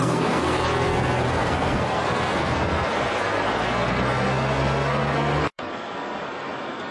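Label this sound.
airplane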